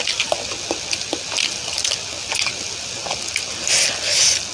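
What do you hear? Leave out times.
Close-miked eating of rice with paneer masala curry and crushed papad: irregular sharp crunches and chewing.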